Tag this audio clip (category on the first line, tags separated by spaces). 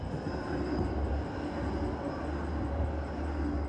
Sound effects > Vehicles
city public-transport tram